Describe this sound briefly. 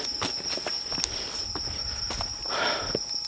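Night insects, likely crickets, trilling in one steady high-pitched note, with a few louder rustling noises now and then.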